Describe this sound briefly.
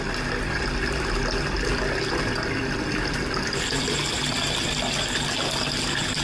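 Water from a small tabletop waterfall fountain splashing and trickling steadily as it pours from two tiered bowls into a pebble-filled basin.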